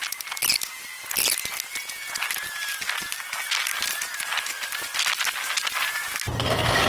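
Hands sprinkling a dry salt, pepper and garlic rub onto raw beef ribs and patting it in: an irregular run of soft taps and rustles, two of them louder about half a second in and just under one and a half seconds in. A faint, thin, slightly wavering high tone sits behind it.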